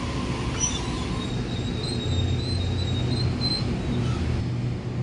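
Double-deck electric suburban train moving along the platform: a steady rumble of wheels on rail, with a faint high wheel squeal in the middle.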